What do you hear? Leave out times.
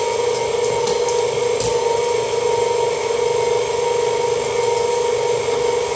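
Electric stand mixer running steadily with an even motor hum as it mixes ground beef.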